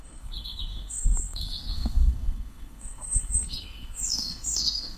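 Songbirds singing in a dawn chorus: a string of short, high phrases, several of them quick falling trills, over a low rumble.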